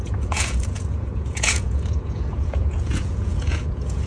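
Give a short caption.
A man biting and chewing a thin, crispy slice of pizza, with a few sharp crunches.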